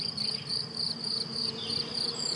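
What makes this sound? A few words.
cricket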